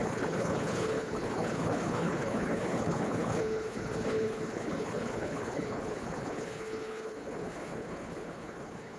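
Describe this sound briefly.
Electric-motor-driven silage cutter running steadily while chopping green fodder stalks, a loud mechanical hum and rush of chopped material.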